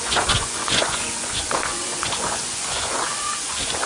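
Footsteps of two people walking on a dirt road, one of them in flip-flops: short, uneven steps, a few a second.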